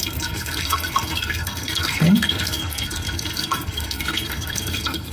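The last water in a toilet tank trickling and dripping down through the flush valve into the bowl as the tank is drained. There is a brief rising tone a little over two seconds in.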